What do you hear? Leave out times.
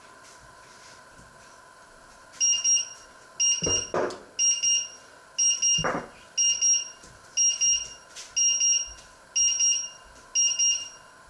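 Electric hob's timer alarm going off.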